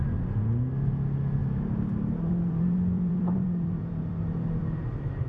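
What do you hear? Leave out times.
Car engine and road rumble heard from inside the cabin while driving at highway speed.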